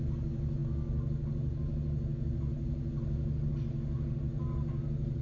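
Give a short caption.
Jeep Cherokee XJ engine running steadily at low speed, heard from inside the cab as the Jeep creeps forward in first gear.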